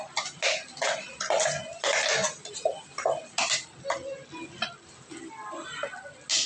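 A spoon scraping inside a steel mixer-grinder jar and knocking against its rim as thick ground masala paste is tipped out into a pan. It makes a quick run of sharp clicks and knocks for about four seconds, then goes quieter, with one more sharp knock near the end.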